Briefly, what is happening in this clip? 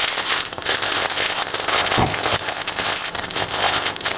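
Cardboard motherboard box and its paper and packaging contents being opened and handled by hand: scattered knocks and scrapes of cardboard.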